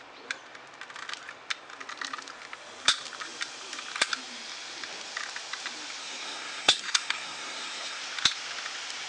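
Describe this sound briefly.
Besan sev dough strands deep-frying in hot oil in a kadhai.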